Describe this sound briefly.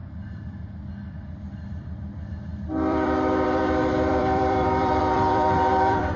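Approaching CSX freight train led by a GE diesel locomotive.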